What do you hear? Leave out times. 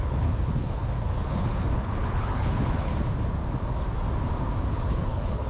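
Steady driving noise of a car on the road: an even rumble of engine and tyres at a constant level, with no sudden events.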